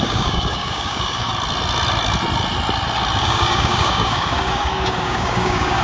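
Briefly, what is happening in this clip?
Kubota M6040SU tractor's diesel engine running under load while it pulls a disc harrow through dry soil.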